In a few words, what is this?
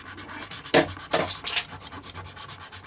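sanding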